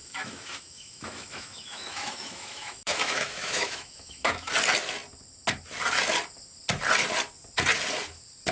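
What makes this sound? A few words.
insects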